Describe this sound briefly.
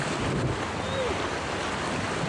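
Whitewater rapids rushing and splashing close around a kayak.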